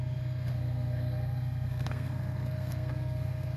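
A truck engine running steadily at a constant speed: an even low drone with a faint steady whine above it.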